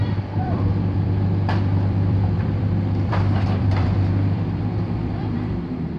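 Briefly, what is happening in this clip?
A skid-steer loader's engine running steadily under work, with scattered sharp knocks.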